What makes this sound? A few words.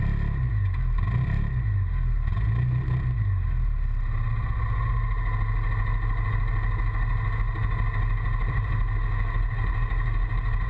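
ATV engine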